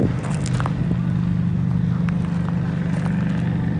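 A steady low hum from a running engine or motor, with a few crunching steps on gravel in the first second.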